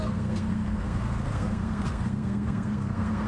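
A car's engine running steadily at low revs as the coupe rolls slowly past, a deep even rumble with no revving, the car driven gently out rather than swung.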